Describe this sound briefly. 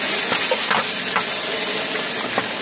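Knife slicing green peppers on a small wooden board: irregular sharp taps as the blade cuts through into the wood, over a steady hiss.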